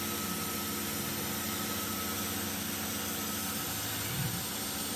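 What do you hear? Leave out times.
CNC milling machine cutting aluminium with a small ball end mill under coolant mist: a steady spindle whine over the hiss of the mister.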